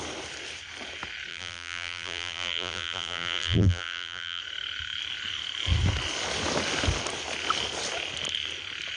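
A steady chorus of frogs croaking, with a loud thump about three and a half seconds in and a couple of softer thumps later.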